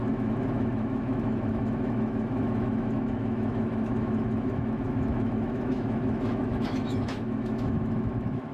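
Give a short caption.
Standing railway locomotives running steadily with an even hum while the Abt rack locomotive is uncoupled.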